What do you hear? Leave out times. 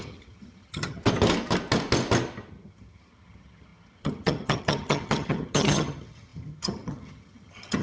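Runs of quick mallet blows on a Kawasaki 340 snowmobile engine's crankcase, knocking the case halves apart.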